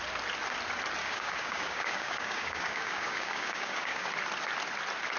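Concert audience applauding steadily, with single sharp claps standing out from the general clapping.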